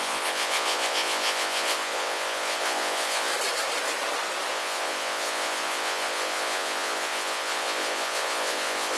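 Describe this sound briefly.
Steady rushing hiss of a forest stream.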